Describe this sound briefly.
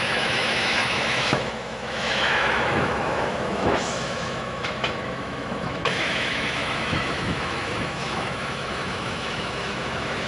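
CNC plasma cutter arc cutting 3 mm aluminium sheet, a loud steady hiss of the arc and cutting air.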